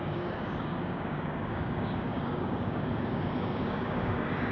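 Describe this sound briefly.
Diesel-electric locomotives hauling a coal train, engines running steadily as the train approaches and growing louder throughout.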